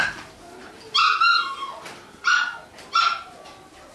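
A small dog barking in short, high-pitched yaps: a longer bark about a second in, then two single barks about two and a half and three seconds in.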